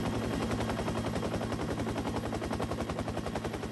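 AH-1 Cobra attack helicopter running on the ground with its rotor turning: a rapid, even blade chop over a steady low engine and gearbox hum, easing off slightly near the end.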